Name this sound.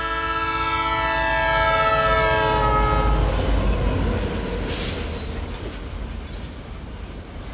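train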